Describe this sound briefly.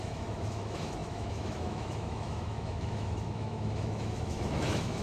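Interior of a moving double-decker bus: the diesel engine running with road noise and the body and windows rattling.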